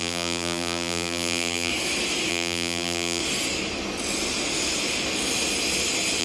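Large electric chainsaw mill running with no log: a steady mechanical whir and hiss, dipping briefly about three and a half seconds in.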